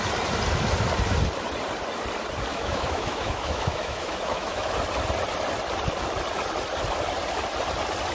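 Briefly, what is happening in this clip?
Shallow rocky stream rushing and splashing over stones, heard up close.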